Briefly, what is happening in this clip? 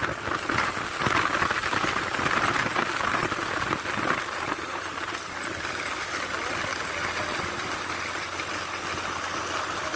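Vehicle travelling fast on a paved road: a steady, loud mix of engine, tyre and wind noise.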